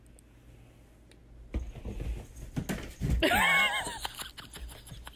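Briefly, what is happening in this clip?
Cat meowing in short calls.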